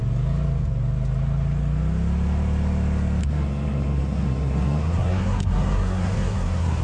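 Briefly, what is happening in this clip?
Polaris off-road buggy's engine running under load as it drives through mud, its revs dropping and climbing back up several times.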